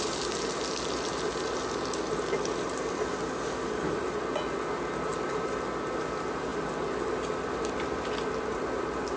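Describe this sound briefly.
Butter sizzling in a hot cast-iron skillet, loud and steady.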